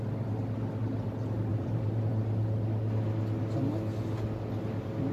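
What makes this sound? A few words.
induction cooktop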